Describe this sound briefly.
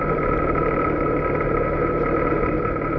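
Polaris Sportsman 570 Touring ATV's single-cylinder engine running steadily under way on a gravel road.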